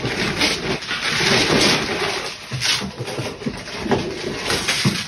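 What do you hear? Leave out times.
Plastic carrier bags and wrapping paper rustling and crinkling as they are handled, in uneven crackles and rustles.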